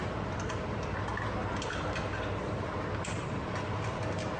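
Butter sauce simmering in a pot, with soft scattered ticks over a steady low hum. Two sharper clicks of kitchen utensils or a bottle being handled come about two and three seconds in.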